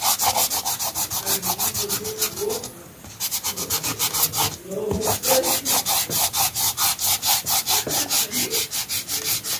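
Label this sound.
eraser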